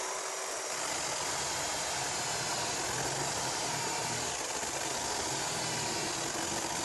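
Eckman LHT05 18-volt cordless electric chainsaw running at full speed and sawing through a thick branch: a loud, steady motor and gear whine with the chain rasping through the wood.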